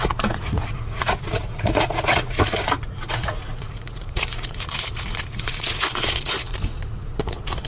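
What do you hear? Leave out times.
O-Pee-Chee Platinum hockey card hobby box being torn open by hand and its foil wax packs pulled out and crinkled, in irregular bursts of tearing and rustling.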